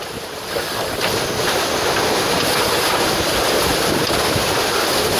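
Wind buffeting the microphone over the rush of waves and water around a sailing catamaran under way, growing louder about a second in.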